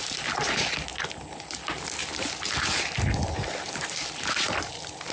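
Thick, sticky slime being stretched by hand and falling back into a bowl: irregular small sticky clicks and crackles, with a soft low thud about two and a half seconds in.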